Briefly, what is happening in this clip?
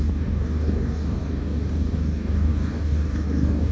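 Can-Am Outlander 1000 ATV's V-twin engine running steadily under way on a dirt trail, with a deep, constant low hum.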